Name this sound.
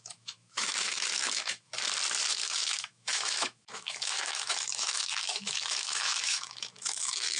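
paper wrapper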